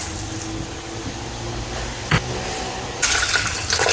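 Water poured from a glass jug into a Thermomix bowl of lentils and vegetables. The pour is faint at first and grows into a louder splashing stream near the end, with one sharp click about two seconds in.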